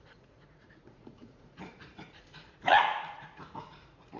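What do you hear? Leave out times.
Labrador puppy giving short, loud single barks.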